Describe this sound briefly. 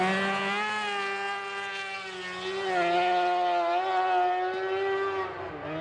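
Rally car engines at race revs on a snowy special stage.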